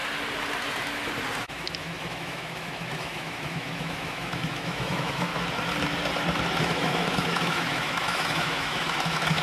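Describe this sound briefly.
HO-scale model train, a model EF61 locomotive hauling parcel cars, running on the layout: a steady hiss and rumble of metal wheels rolling on the rails.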